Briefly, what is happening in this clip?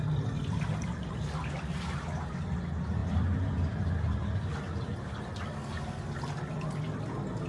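Water trickling and dripping in a small heated hot tub, with small splashes and a low, steady rumble underneath.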